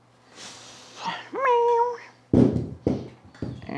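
A woman breathes out hard, then lets out a held, strained groan of effort at the end of a set of dumbbell raises. Three heavy thuds follow as the dumbbells are set down on the floor, the first the loudest.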